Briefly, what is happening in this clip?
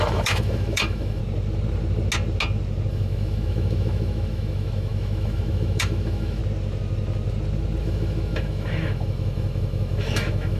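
Jeep Grand Cherokee WJ engine idling steadily.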